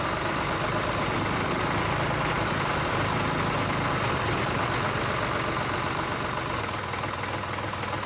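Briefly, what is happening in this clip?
Steady motor running of a small DIY toy tractor as it drives over loose soil, an even mechanical drone like an engine idling.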